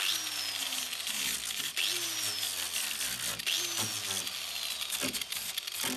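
An angle grinder with a sanding disc starts up and grinds down the top of a cured fibreglass patch, prepping it for filler. A dense grinding noise runs throughout, and the motor's high whine jumps up and then slowly sags three times.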